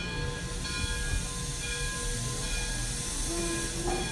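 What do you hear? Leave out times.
Steam locomotive.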